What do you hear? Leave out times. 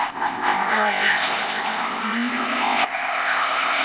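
Rally cars of the French F2000 and Kit-Car classes passing one after another on a stage. Their engines rev hard, rising and falling in pitch through gear changes and throttle lifts.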